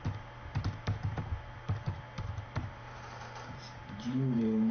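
Typing on a computer keyboard: quick, irregular key clicks. Near the end a voice briefly holds a short hum.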